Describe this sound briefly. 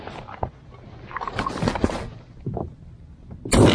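Shotgun fired from a kayak.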